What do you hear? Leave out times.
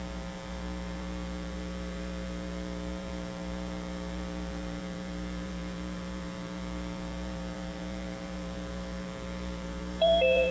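Steady electrical mains hum on an open audio feed.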